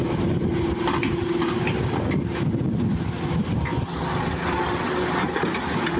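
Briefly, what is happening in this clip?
Diesel engine of a Hitachi hydraulic excavator running steadily under load, its pitch shifting a little as it digs and swings. Scattered knocks of soil and stones drop into a steel dump-truck body.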